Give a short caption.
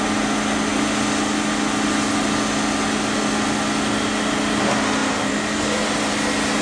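Heckler & Koch BA 40 vertical machining center running with a steady machine hum and whir while its table traverses, with spindle off.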